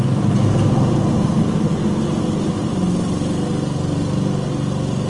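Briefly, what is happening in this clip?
Small lawn mower engine running steadily under load while mowing.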